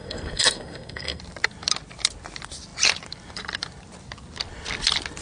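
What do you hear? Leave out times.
Leg pole sections of a Quechua MH500 folding camping chair being snapped together tent-style: a string of irregular sharp clicks and clacks.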